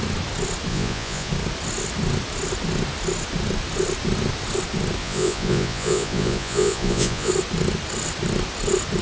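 Domestic tabby cat, a mother nursing her week-old kittens, purring steadily in an even, rhythmic pulse close to the microphone.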